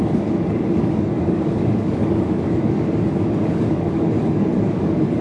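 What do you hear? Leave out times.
Steady cabin noise of a Boeing 737-800 in flight: its CFM56 turbofan engines and the airflow past the fuselage, a loud, even rumble heard from a window seat.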